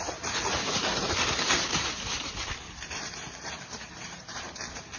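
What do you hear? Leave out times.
Large dogs walking through dry fallen leaves.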